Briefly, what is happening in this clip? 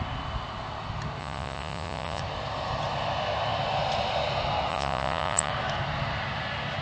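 New Holland combine harvester and John Deere tractor engines running steadily in the field.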